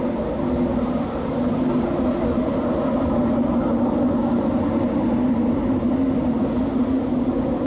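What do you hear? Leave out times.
LNER Class 91 electric locomotive running with a steady loud drone and hum, its cooling fans and electrics giving a couple of steady tones.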